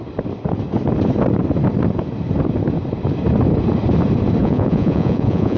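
Wind buffeting the microphone over the steady rumble of a moving vehicle, with frequent irregular clattering and knocks.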